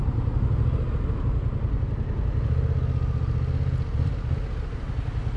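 Yamaha motorcycle engine running at low speed as the bike rolls slowly, a steady low pulsing rumble that eases slightly near the end.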